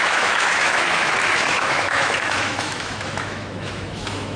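Audience applauding. The clapping is dense at first, then thins into scattered claps and dies away over the last couple of seconds.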